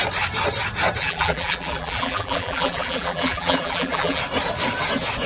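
A small metal hand file rasping back and forth across steel spring wire in quick, even strokes. It is cutting the barb notch into a homemade eel fishing hook.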